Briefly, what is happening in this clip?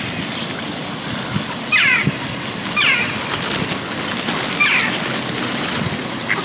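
A duck calling.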